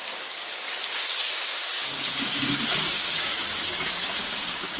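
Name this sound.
shower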